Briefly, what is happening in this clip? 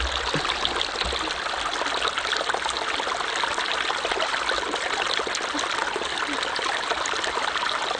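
Shallow rocky stream running and trickling steadily over stones.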